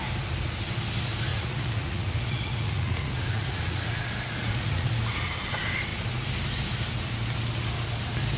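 Steady low hum with a thin, high-pitched steady whine above it, and a few faint short rustles.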